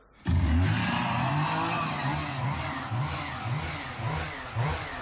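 Chainsaw engines bursting into loud running about half a second in, then revved up and down over and over.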